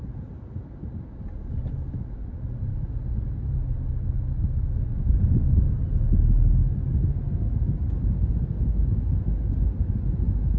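A car driving: low, steady rumble of engine and road noise, swelling about five seconds in.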